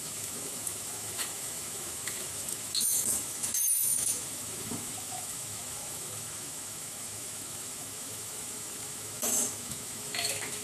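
Sauce poured onto noodles in a hot frying pan sizzles in two short bursts, about two and a half and three and a half seconds in. Near the end a metal spoon clatters sharply into the pan, followed by a few light clicks of bottles and utensils.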